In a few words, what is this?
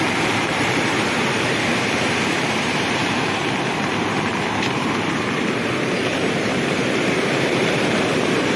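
river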